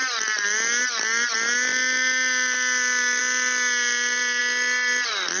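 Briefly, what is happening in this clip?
Two-stroke Stihl chainsaw running at high revs while ripping lengthwise through a log.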